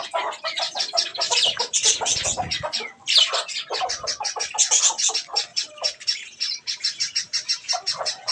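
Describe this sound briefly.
A flock of budgerigars chattering and chirping nonstop in a dense, high warble.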